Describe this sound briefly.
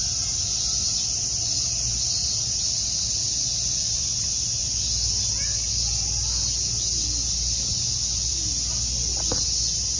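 Steady high-pitched chorus of cicadas buzzing without a break, over a low background rumble.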